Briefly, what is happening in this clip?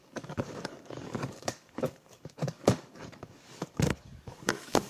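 Knife slitting the packing tape on a cardboard shipping box.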